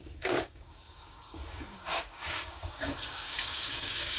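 A kitchen tap is turned on about three seconds in, and water runs steadily into the sink to wet a tea towel.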